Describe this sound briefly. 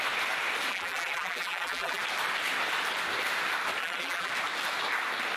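Audience applauding: steady, dense clapping that is kept up for the whole stretch.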